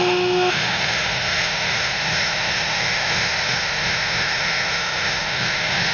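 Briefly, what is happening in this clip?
Electric die grinder running steadily with one even whine, cleaning the inside of a steel olet.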